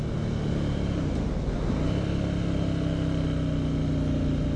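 Motorcycle engine running steadily while the bike is ridden along a country road. The engine note dips about a second in, then settles again at a steady pitch about two seconds in.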